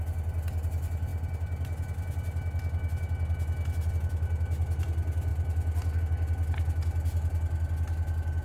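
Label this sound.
diesel locomotive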